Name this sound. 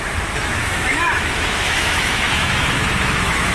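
wind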